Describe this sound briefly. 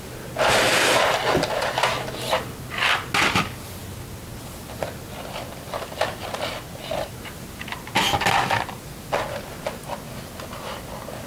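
Off-brand LEGO-compatible plastic bricks and Technic-style parts being handled.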